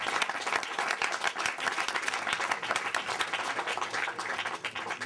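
Audience applauding, a dense patter of many hands clapping that dies away near the end.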